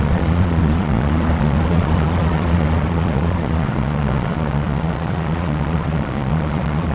上楓港, Fangshan Township - on the coast
On the coast, traffic sound, Sound of the waves
Zoom H2N MS+ XY
Pingtung County, Taiwan